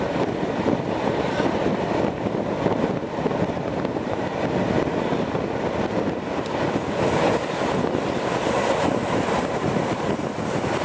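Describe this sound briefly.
Diesel-hauled passenger train running along the line, heard from an open coach window: a steady rush of wheels on the track and wind.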